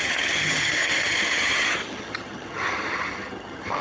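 A click, then an e-cigarette's rebuildable dripping atomizer (a Bonza RDA) firing for about two seconds as it is drawn on: the coil hisses and sizzles through freshly dripped, wet cotton. About three seconds in comes a softer hiss of the vapour being breathed out.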